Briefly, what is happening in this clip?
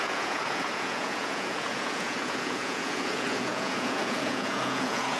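Several OO-gauge model trains, vintage Hornby Dublo and Tri-ang locomotives among them, running on the layout's track: electric motors humming under a continuous rumble of wheels on rails. The sound swells louder several times as trains pass close by.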